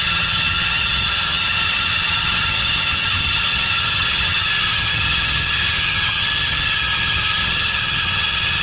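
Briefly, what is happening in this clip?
Motorcycle engine running as the bike is ridden at low speed.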